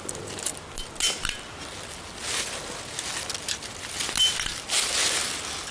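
Sharp snaps of a handheld stapler fastening a 14-gauge anodized steel chainmail swatch onto a cantaloupe, three in quick succession a little over half a second in and another later. The steel rings clink and rustle between the snaps.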